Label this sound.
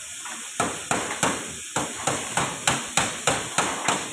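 hammer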